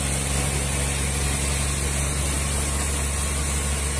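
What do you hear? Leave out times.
Sawmill engine running steadily while no cut is under way.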